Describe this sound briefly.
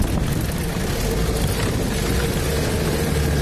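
Open off-road jeep's engine running as it drives along a rutted dirt track, with heavy wind buffeting on the microphone.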